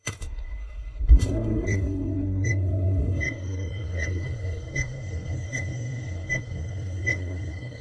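Maserati GranTurismo's V8 being started: the starter cranks for about a second, the engine catches with a brief rev flare and settles into a steady idle. A short high-pitched warning chime beeps over it a little more than once a second.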